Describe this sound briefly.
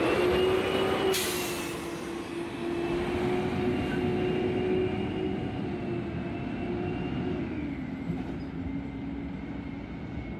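Diesel engine of a 2010 Peterbilt Wayne Curbtender automated side-loader garbage truck rising in pitch as the truck pulls away.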